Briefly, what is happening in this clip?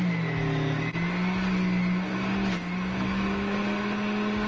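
Electric centrifugal juicer switched on and running steadily while spinach is pushed down its feed chute.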